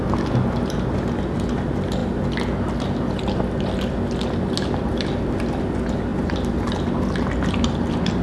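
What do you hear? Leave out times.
Siberian husky licking and smacking its lips on a mouthful of sticky peanut butter: scattered short wet clicks and smacks, over a steady low hum.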